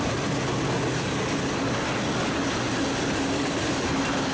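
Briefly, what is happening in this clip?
Freight cars of a long mixed manifest train cruising by, their steel wheels running over the rails in a steady, loud stream of clatter, with a steady tone running underneath.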